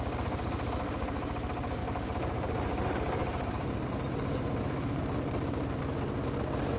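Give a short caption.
Homemade engine-driven circular sawmill running steadily while its large blade rips lengthwise through a timber beam.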